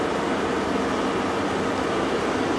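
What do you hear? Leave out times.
Steady machinery drone of a bronze foundry: an even, loud rush with a couple of steady hum tones running under it, unchanging while molten bronze is poured into the moulds.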